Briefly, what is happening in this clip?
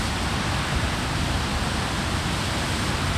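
Water pouring over a weir: a steady, unchanging rush of falling water.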